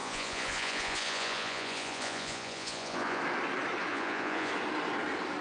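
Cooling water rushing out of the mixing machine's discharge hose and splashing, a steady noise that grows louder about three seconds in.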